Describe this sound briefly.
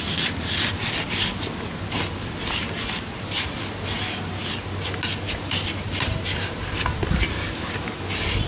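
Digging and scraping in wet mud with a small stick and bare hands: soft scraping and squelching.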